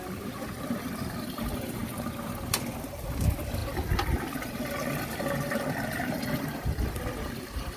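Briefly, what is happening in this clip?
Water running steadily along a wooden sluice trough.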